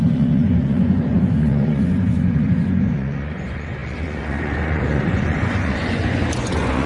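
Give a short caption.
Road traffic going by.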